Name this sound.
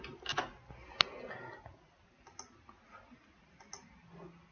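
computer mouse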